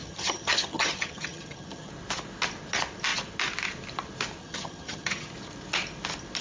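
A deck of fortune-telling cards being shuffled by hand: a run of soft, irregular clicks and slaps as the cards are pushed through each other.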